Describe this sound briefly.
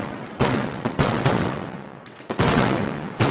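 Mascletà: strings of masclets (loud ground firecrackers) exploding in rapid, rhythmic volleys of bangs. The bangs come in waves that build and fade, with a few short lulls between them.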